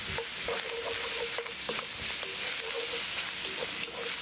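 Diced vegetables and ham cubes sizzling as they brown in a hot cast-iron Dutch oven, stirred and scraped with a wooden spoon.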